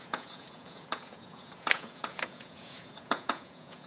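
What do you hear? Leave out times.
Chalk writing on a blackboard.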